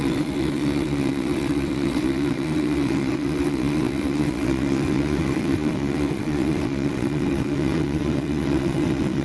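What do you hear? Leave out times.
Steady low rumble inside the cabin of a Boeing 737-800 taxiing, its CFM56-7B engines running at low thrust.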